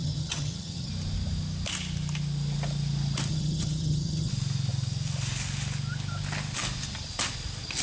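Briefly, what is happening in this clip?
Hand sickle cutting through leafy brush stems.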